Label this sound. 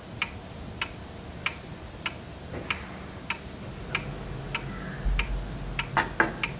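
clock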